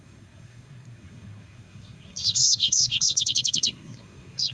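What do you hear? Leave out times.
Yellow-fronted canary (Mozambique canary) singing.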